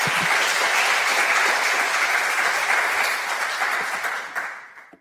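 Audience applauding; the clapping dies down near the end and the sound cuts off abruptly.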